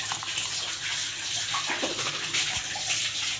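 Water poured in a thin, steady stream into a stainless steel cooking pot.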